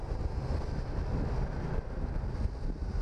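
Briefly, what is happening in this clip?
BMW C650 GT maxi-scooter's parallel-twin engine under way on a winding road, its note rising and falling as it speeds up and slows through the curves. Heavy wind rumble on the microphone, with a thin high whine that drifts slowly up and down.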